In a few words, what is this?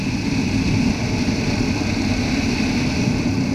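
motorcycle engine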